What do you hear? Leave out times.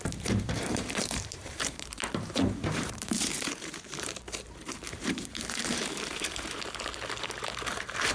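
Hands stretching, folding and squeezing a large lump of fluffy slime, making dense, irregular sticky crackling and tearing sounds.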